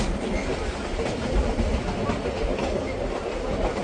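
Railway cars rolling on the track: a steady rumble of wheels on rail, with a few scattered clicks over the joints.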